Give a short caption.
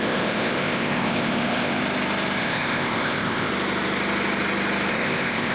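Vibro sifter running: its vibratory motor shakes the stainless steel sieve deck with a steady mechanical hum while powder is screened through the mesh and pours from the discharge spout.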